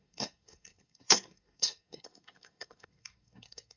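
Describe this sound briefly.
A person eating Buldak fire noodles mixed with blue Takis chips: wet slurping and chewing with crunchy bites, coming as many short, irregular mouth sounds.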